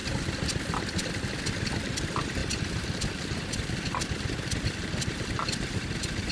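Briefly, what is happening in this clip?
Yanmar NS40-G single-cylinder diesel running steadily under load, driving a double wooden-pestle karausu through a worm reduction gear.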